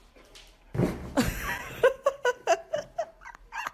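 A dog vocalising in a quick run of short, high whines and yips, starting about a second in.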